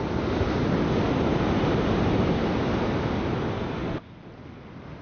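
Ocean surf washing onto a sandy beach, with wind on the microphone. The sound drops abruptly to a quieter wash a little over three and a half seconds in.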